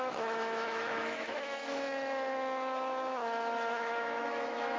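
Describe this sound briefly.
Race car engines at full throttle, passing one after another; their pitch climbs and drops back in steps as they upshift, over and over.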